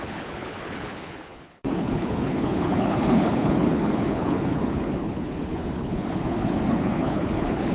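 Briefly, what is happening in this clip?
A steady, even hiss.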